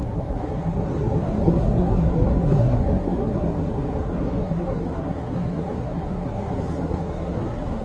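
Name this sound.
car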